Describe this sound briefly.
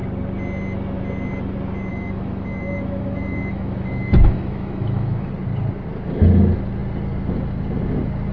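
Inside the cabin of a Suzuki Swift Sport ZC33S.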